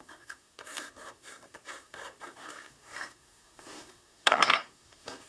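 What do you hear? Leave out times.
Workshop sequence: pencil scratching and light knocks of wood being handled.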